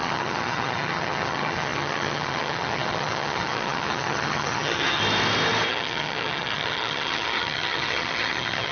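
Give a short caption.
Boeing 777 GE90 jet engines spooling up for takeoff.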